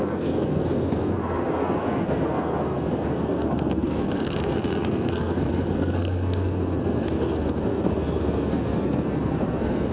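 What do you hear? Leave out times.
Steady hum of a flex-wing trike's motor and rear pusher propeller in flight, under heavy wind rush over the microphone.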